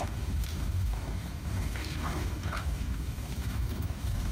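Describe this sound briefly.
Footsteps wading through shallow water and mud in a flooded rice paddy.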